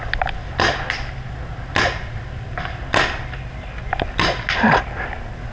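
Paintball fire: about seven sharp cracks of shots and paintball hits, spaced irregularly and sometimes in quick pairs.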